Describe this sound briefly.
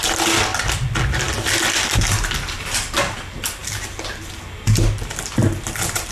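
Plastic cellophane wrapper of a trading-card pack crinkling and tearing as it is handled and ripped open, in irregular bursts of crackle.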